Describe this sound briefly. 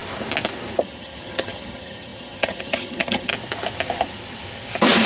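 Light crunching of a deer's steps in dry leaves.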